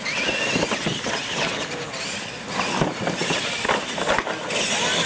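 Radio-controlled monster trucks racing over low plastic and plywood obstacles on concrete: motor whine with scattered knocks and clatter as the trucks bounce over the bumps.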